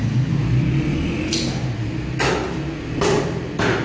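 Knife cutting through a slab of raw meat on a wooden chopping block, then three sharp knocks in quick succession from about two seconds in, over a steady low hum.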